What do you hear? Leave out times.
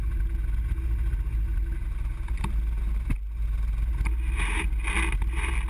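ATV engine running steadily, heard from a camera mounted on the quad.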